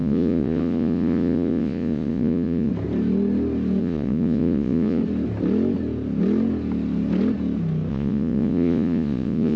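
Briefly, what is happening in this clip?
ATV engine running hard, its pitch rising and falling over and over as the throttle is opened and shut.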